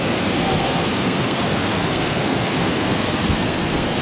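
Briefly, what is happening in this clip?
Steady rushing noise of flowing river water.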